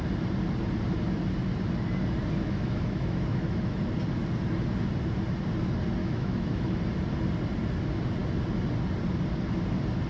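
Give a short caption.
Steady cabin noise of a Boeing 777-200ER in flight, heard from a window seat just ahead of the wing. It is a constant low rush of airflow and its Rolls-Royce Trent engines, with a faint steady hum above it.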